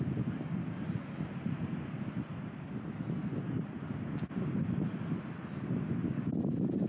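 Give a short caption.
Wind buffeting the microphone in uneven gusts, with the wash of ocean surf behind it.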